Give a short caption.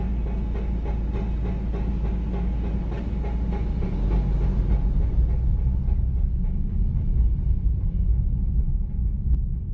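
Car engine and road noise heard from inside the cabin.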